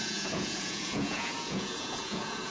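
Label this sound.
steam locomotive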